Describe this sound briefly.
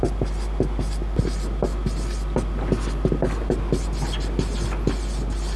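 Marker pen writing on a whiteboard.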